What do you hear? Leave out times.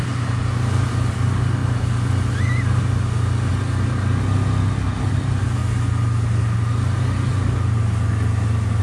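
Speedboat engine running steadily at speed while towing an inflatable ride, with the rush of its wake.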